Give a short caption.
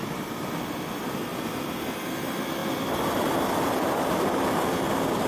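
Onboard sound of the Aprilia Tuono V4 at speed on track.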